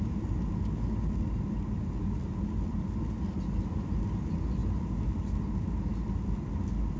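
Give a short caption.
Steady cabin noise inside a Boeing 737-800 descending on approach: a deep, even rumble of its CFM56-7B turbofan engines and rushing air, with a faint steady whine above it.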